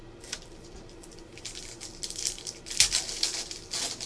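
Foil trading-card pack wrapper crinkling and being torn open by hand, amid rustling of cards being handled, with one sharp crackle about three seconds in.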